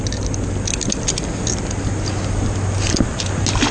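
Scattered small metallic clicks and taps of long-nosed pliers and a fish lip-grip while a hook is worked out of a tautog's mouth, over a low steady background noise.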